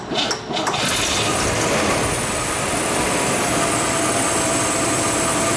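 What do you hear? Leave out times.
1959 Cadillac's 390 cubic-inch V8 cranking over on the starter, about four even pulses.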